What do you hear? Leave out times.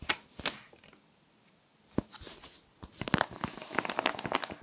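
Water-damaged magazine pages, stiff and crinkly, being handled and turned by hand, crackling and rustling in irregular bursts with short quiet gaps.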